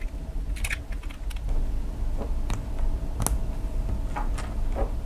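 Light clicks and taps of 3D-printed PLA cube pieces being handled and fitted together by hand: a handful of separate clicks, the sharpest about three and a half seconds in.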